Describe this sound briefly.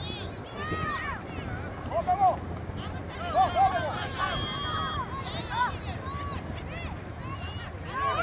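Scattered, overlapping shouts and calls from players and sideline spectators at a youth soccer game, none clear enough to make out as words.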